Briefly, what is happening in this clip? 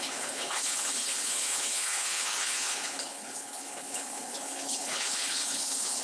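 Flood coolant spraying from a CNC milling machine's nozzles and splashing against the enclosure's glass.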